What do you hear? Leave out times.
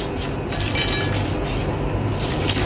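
Kitchen utensils and dishes clinking and knocking now and then during cooking, over a steady low hum.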